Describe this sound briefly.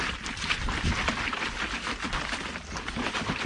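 Hand-pump garden pressure sprayer being pumped up by its top handle to pressurise the tank.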